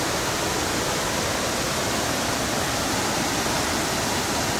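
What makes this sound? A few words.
rushing noise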